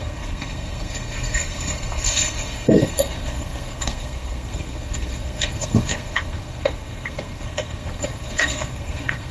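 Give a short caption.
Mostly quiet handling of a Kinder Shuttle pulk sled's plastic pull arm and nylon straps: faint, scattered clicks and taps.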